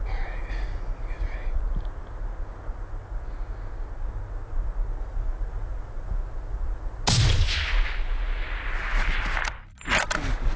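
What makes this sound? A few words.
rifle shot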